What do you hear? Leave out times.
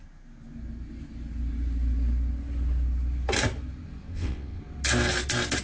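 Stick (arc) welding on a steel porthole frame: a few short crackles as the arc is struck.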